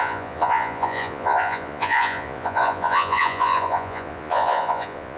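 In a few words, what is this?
spoon and cookware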